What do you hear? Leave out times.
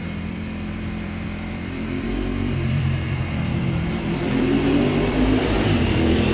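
Ducati 1098R's L-twin engine through a Termignoni 70 mm racing full exhaust. It runs steadily.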